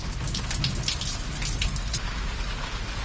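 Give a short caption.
Heavy thunderstorm rain falling steadily, a continuous hiss dotted with the ticks of many individual drops striking surfaces.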